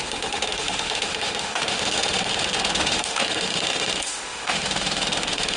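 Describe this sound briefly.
Home-built pen plotter made from salvaged printer carriage assemblies drawing letters.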